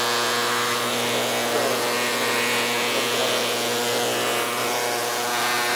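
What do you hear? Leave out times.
Ultrasonic cleaner running with a carburetor soaking in its degreaser bath.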